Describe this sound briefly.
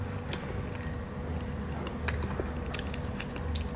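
Small metal spoon scraping and clicking against the inside of a starfish's arm as the roe is dug out, with faint chewing.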